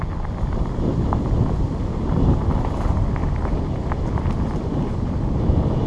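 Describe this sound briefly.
Wind buffeting the bike-mounted microphone and mountain bike tyres rumbling over a dirt trail, with scattered clicks and rattles from the bike.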